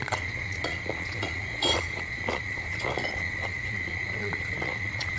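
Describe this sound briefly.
Scattered light clicks and taps of a spoon on eggshells and dishes as people eat balut at a table.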